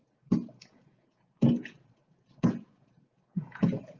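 Spoon stirring thick risotto in an electric pressure cooker's metal inner pot, knocking against the pot about once a second with the stroke.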